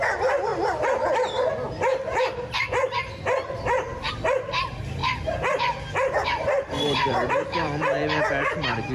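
Dogs barking over and over in quick succession, about three or four barks a second.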